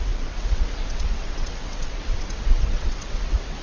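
A computer mouse clicking several times, faintly, between about one and three seconds in, over a low steady hum.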